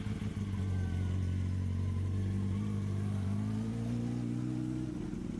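Sport motorcycle engine running steadily, then rising slightly in pitch about two and a half seconds in as the bike pulls away, growing a little fainter near the end.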